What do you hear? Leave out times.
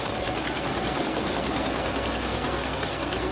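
Heavy super stock pulling tractor's engine running hard at high revs under load, a loud, rapid, even pulsing.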